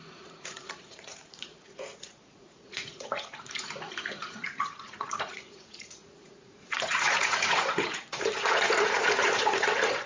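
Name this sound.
water tap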